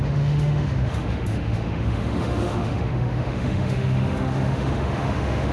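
A steady low engine hum over street background noise.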